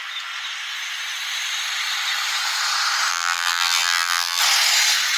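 A car passing on a wet road: tyre hiss that swells to its loudest about three and a half seconds in, then eases a little.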